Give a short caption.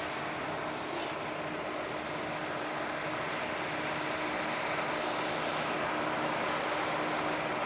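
Loaded coal train passing: the hopper wagons' wheels roll steadily on the rails over a steady diesel locomotive drone that grows slowly louder as the locomotives draw nearer.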